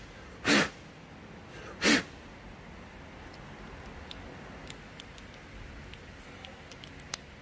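Three short, loud blasts of compressed air from an air gun, blowing dirt out of an engine part's filter as it is cleaned, followed by a few faint clicks of parts being handled.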